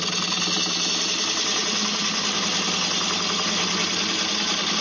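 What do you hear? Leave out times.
Wood lathe spinning a live oak bowl while a bowl gouge cuts into the hard wood.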